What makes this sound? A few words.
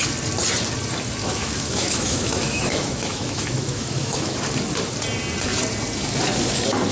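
frying food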